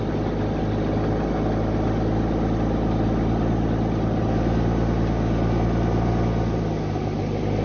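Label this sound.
dump truck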